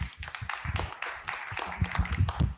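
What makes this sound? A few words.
applause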